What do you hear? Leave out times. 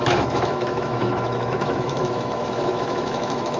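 Benchtop drill press motor running steadily as its bit drills holes through a PVC plastic end cap.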